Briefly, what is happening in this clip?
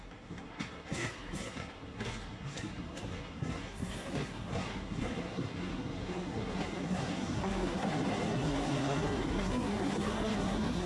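A train running into the station.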